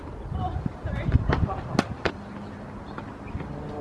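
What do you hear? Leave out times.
Tennis being played on a hard court: irregular sharp pops of a racket striking the ball and the ball bouncing, over a low outdoor rumble.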